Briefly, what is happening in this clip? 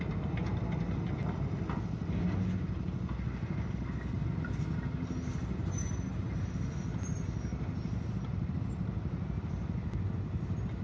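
Hitachi Zaxis 130 amphibious excavator's diesel engine running steadily as the machine travels on its pontoon tracks, with scattered light clicks and clanks.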